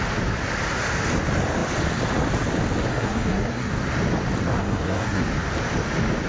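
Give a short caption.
Strong wind buffeting the microphone over rough sea.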